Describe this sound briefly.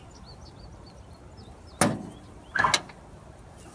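Metal truck cab door being unlatched and pulled open by its chrome handle.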